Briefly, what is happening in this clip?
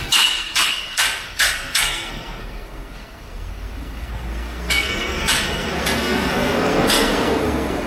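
Road traffic going by: motor vehicles pass one after another with a low engine rumble and swells of tyre noise.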